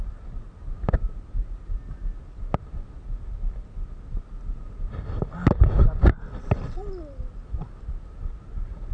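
Spinning fishing reel being cranked to wind in line, under low rumbling handling noise, with two sharp clicks and a louder jumble of knocks about five and a half seconds in.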